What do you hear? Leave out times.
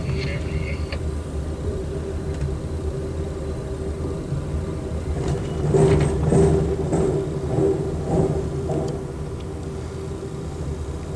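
Passenger train rolling slowly, heard from on board as a steady low rumble.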